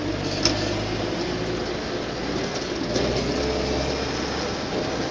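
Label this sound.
car engine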